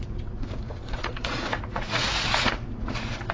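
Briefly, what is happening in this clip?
Metal kitchen tongs clicking and scraping in a disposable aluminium foil pan while the foil crinkles under the steak as it is handled.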